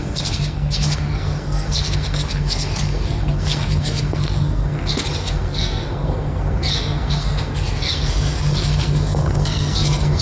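Wild birds singing and chirping: many short, high calls and quick sweeping notes, one after another, over a steady low hum.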